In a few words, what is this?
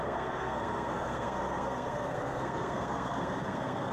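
diesel engine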